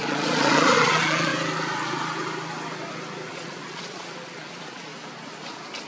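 Engine of a passing motor vehicle: a steady hum that swells to its loudest about half a second in, drops in pitch, and slowly fades.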